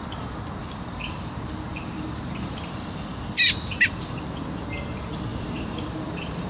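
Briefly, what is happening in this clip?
Songbirds chirping, with many faint short chirps throughout over a steady low background noise. Four sharp, louder chirps stand out.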